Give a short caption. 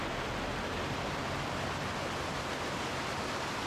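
Flooded creek running high and fast over its banks: a steady, even rush of muddy floodwater.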